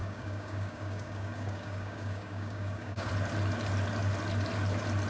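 Flour-coated chicken wings sizzling in hot vegetable oil, a steady crackling hiss that grows louder about three seconds in, over a steady low hum.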